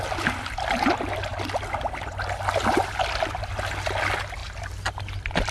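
Bare feet wading through ankle-deep muddy water, with irregular small splashes and squelches at each step.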